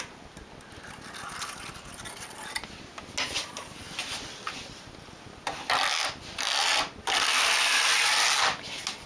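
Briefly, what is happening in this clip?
Knitting-machine carriage sliding across the metal needle bed as a row is knitted, making a rasping rush. A few sharp clicks come first.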